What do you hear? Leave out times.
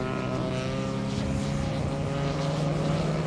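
Large-scale RC F4U Corsair's Moki radial engine running in flight, its pitch rising and falling each time it passes, several times.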